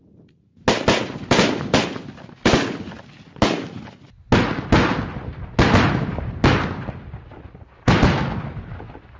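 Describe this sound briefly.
Small green cylindrical firecrackers going off one after another.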